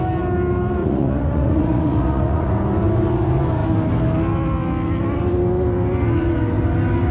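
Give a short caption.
Several dwarf race cars' motorcycle engines running at once, their pitch rising and falling as the drivers get on and off the throttle.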